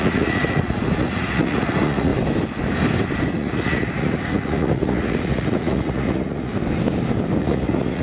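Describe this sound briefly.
Twin jet engines of a Boeing 757 airliner at taxi power.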